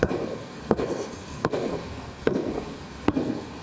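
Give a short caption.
Steel post hole rammer striking down into a post hole beside a timber strainer post.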